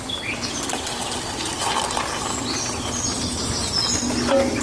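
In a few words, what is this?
frying eggs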